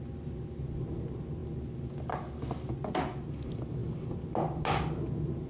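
A few sharp clicks and knocks at a plastic cutting board: a table knife set down, then two sharp taps about a third of a second apart as a hen's egg is knocked to crack it.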